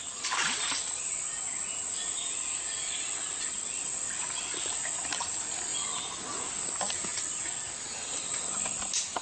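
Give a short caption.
Forest swamp ambience: a steady high insect drone with scattered bird calls and a few sharp clicks.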